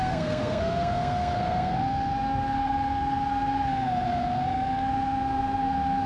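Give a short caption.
FPV quadcopter's motors and propellers whining at a steady pitch, over a rushing noise.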